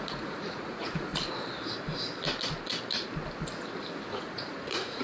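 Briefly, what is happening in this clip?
A man chewing cooked turkey meat off the bone, with a few sharp mouth smacks.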